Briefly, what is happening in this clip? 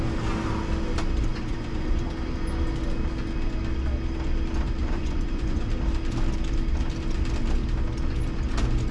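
Electric trolleybus cab noise: a steady low rumble with a steady hum as the IMC Hess Lightram 19 DC drives through the city.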